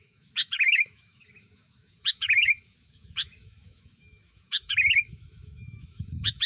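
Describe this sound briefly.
Sooty-headed bulbul (kutilang) calling.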